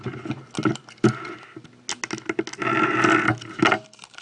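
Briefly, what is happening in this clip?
Foil trading-card pack being torn open and crinkled by hand: irregular crackles and sharp snaps.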